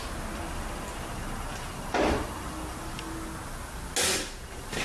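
Two sharp knocks about two seconds apart, from metal tools and parts being handled at the workbench.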